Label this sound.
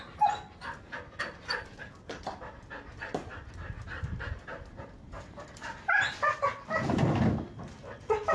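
dog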